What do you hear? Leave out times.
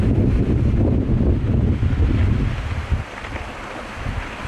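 Wind buffeting the microphone.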